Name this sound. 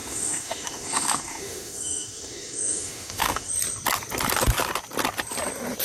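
cricket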